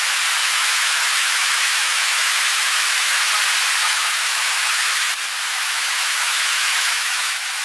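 Steady hiss of battered banana fritters sizzling in hot oil in a wok, blended with the rush of river water.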